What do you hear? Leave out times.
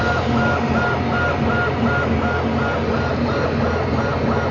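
QIDI Q1 Pro 3D printer printing, heard faintly.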